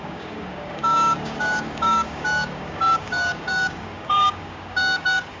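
Mobile phone keypad tones as a number is dialed: about ten short two-tone beeps, one per key press, at an uneven pace.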